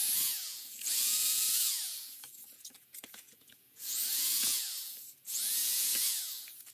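Hand-held power drill with a twist bit boring holes through two stacked layers of particle board, run in four bursts of about a second each, the motor's whine rising as it speeds up and falling as it stops.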